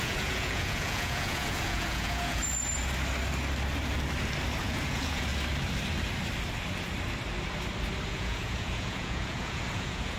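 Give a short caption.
City buses pulling past close by on a wet street.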